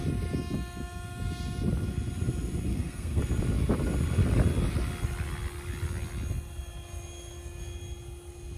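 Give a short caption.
Radio-controlled model helicopter, a Super Voyager E in a scale Ecureuil body, in flight: a steady whine of several tones that shift in pitch. The sound grows louder.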